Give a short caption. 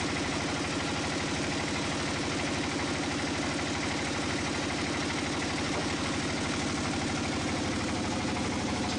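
Band sawmill running steadily, its blade sawing through a teak log.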